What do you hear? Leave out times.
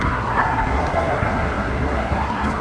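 Emergency vehicle siren with one slow wail.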